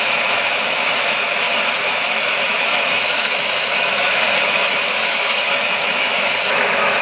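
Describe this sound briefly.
Turbine noise from a Dornier 328JET on the ramp: a steady jet rush and whine.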